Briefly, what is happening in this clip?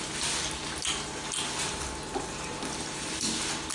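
Close-up wet eating sounds of someone eating chicken and rice by hand.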